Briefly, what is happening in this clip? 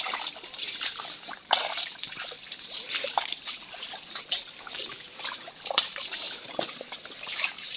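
Footsteps squelching and crackling through wet mangrove mud and undergrowth, a busy run of small irregular clicks and wet sloshes.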